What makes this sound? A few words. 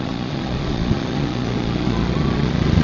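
jet engine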